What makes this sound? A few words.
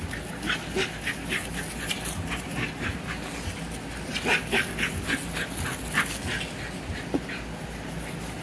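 dog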